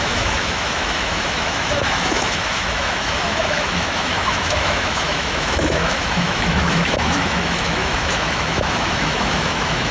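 Steady rush of flowing river water, with a handful of short, faint clicks scattered through it.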